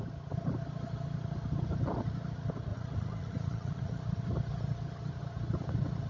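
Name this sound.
motorcycle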